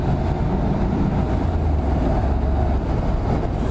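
Honda NC750's 745 cc parallel-twin engine running steadily as the motorcycle cruises along an open road, with heavy wind rushing over the microphone.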